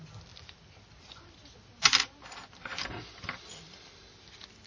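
Small plastic clicks and taps as gloved hands handle the opened phone's plastic frame and circuit board. The loudest click comes about two seconds in, with a few lighter ones about a second later.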